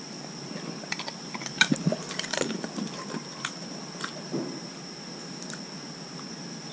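Dog crunching and chewing a dried banana chip: irregular crisp crunches, thickest over the first few seconds and thinning out toward the end.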